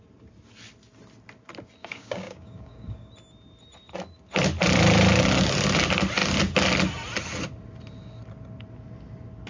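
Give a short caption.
Hands working on a pickup truck's plastic interior door trim panel: scattered clicks and knocks.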